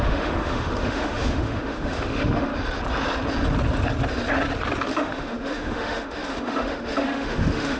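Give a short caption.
Mountain bike rolling fast over dry dirt singletrack: the knobby tyre's steady rolling noise on dirt and rocks, with frequent rattles and clicks from the bike over rough ground and wind buffeting the camera microphone.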